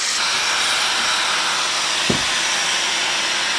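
Angle grinder cutting through the copper windings of a fridge compressor motor, a steady, loud hissing grind, with one short knock about two seconds in.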